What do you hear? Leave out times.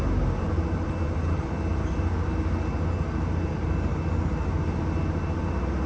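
Bus running along the road, heard from inside the cabin.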